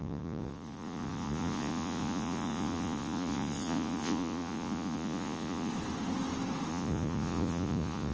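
Hidromek HMK300LC-3 crawler excavator's diesel engine running steadily at working revs, with a brief sharp knock about three and a half seconds in.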